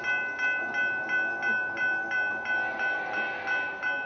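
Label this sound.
crossing bell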